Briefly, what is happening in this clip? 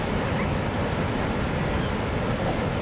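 Steady roar of Niagara Falls' falling water: an even, unbroken rushing noise.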